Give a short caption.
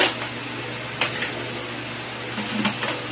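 Kitchen clatter from crab shells being handled and knocked against a metal tray and a plastic cutting board, with a cleaver at the board.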